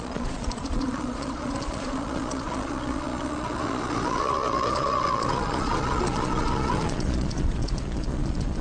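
Fat-tire electric bike with dual Bafang hub motors riding along: a steady low hum from the motors and knobby tyres over a rough rush of road and wind noise. About three and a half seconds in it rises to a louder, higher whine, which drops away about three seconds later.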